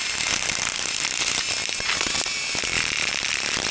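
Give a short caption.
A 3/8-inch drive socket ratchet with an extension clicks rapidly in spells as it runs nuts onto the bolts of a steel frame.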